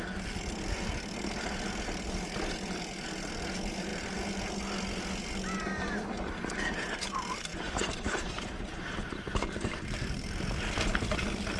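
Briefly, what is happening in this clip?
2020 Specialized Fuse 27.5+ mountain bike ridden along a dirt trail: steady rolling noise.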